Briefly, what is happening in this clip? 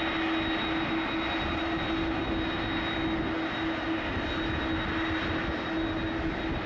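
McDonnell Douglas MD-11 trijet's jet engines running at taxi power as the aircraft rolls along the taxiway: a steady high whine over a low hum.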